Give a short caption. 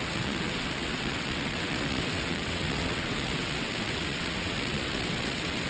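Steady wind rushing over a wrist-mounted camera's microphone during a tandem parachute descent under an open canopy.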